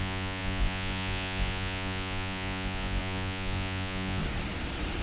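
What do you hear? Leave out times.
City avenue traffic on wet streets.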